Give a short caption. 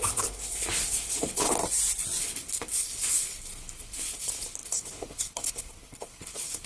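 Gloved hands handling wires and a small circuit board on a workbench.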